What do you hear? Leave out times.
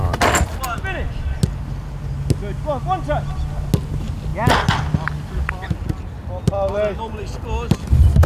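Footballs being struck in a passing and shooting drill.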